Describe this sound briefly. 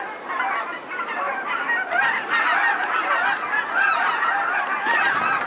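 A large flock of wild geese calling high overhead.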